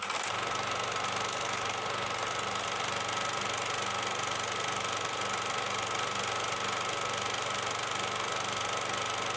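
A machine running with a steady mechanical hum, opening with a few quick clicks as it starts.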